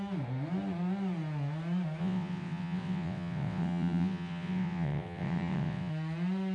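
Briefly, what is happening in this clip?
Chainsaw running at high revs.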